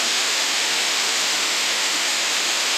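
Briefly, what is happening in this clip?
Fukuroda Falls, a large multi-tiered waterfall, rushing down its rock face in a steady, unbroken noise of falling water.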